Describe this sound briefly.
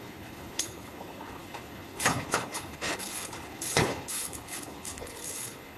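Irregular metallic clicks and clinks of hand tools and metal parts being handled.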